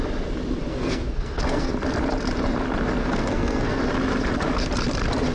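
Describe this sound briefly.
Mountain bike rolling fast over a dirt and rock singletrack: continuous tyre noise with frequent knocks and rattles from the bike over bumps, under a steady low hum.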